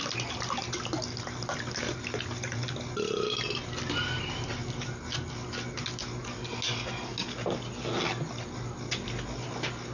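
Close-up mouth sounds of someone eating oysters and rice: wet chewing and small lip smacks throughout, with one short louder throat sound, like a burp, about three seconds in.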